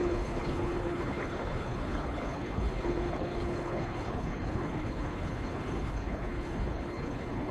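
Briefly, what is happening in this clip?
Steady low rumbling ambient noise of a covered shopping arcade.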